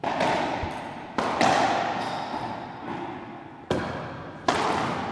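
Racquetball rally: five sharp cracks of the ball off racquets and the court walls, a second or so apart, each ringing out in the enclosed court's echo.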